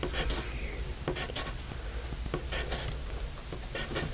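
Pencil scratching faintly on paper in a run of short, quick strokes as small spikes are drawn.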